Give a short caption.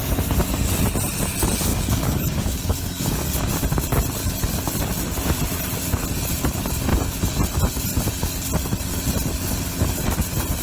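Modified turbocharged diesel engine of a Thai longtail racing boat running hard at speed, with rushing water and spray from the hull.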